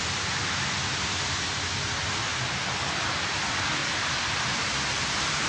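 A steady, even hiss at a constant level, with no separate sounds standing out from it.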